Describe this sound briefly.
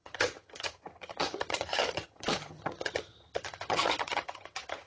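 Plastic action-figure packaging crinkling and clicking in irregular bursts as the figure is worked free of its plastic tray.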